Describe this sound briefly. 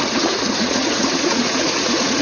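Small stream running and trickling over rocks in a steady, even rush of water.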